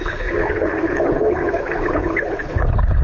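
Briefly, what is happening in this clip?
Scuba regulator breathing heard underwater.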